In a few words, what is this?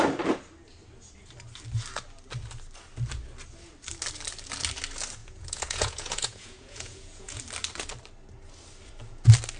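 card pack wrapper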